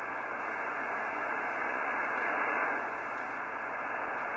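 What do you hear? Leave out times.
Shortwave receiver static from a Yaesu FTDX-3000 HF transceiver being tuned across the 20-meter amateur band: steady hiss with a few slow swells and no clear stations, the sound of a band nearly dead during the solar minimum.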